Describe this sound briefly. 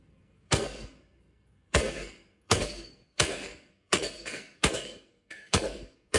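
Pistol shots at an outdoor range.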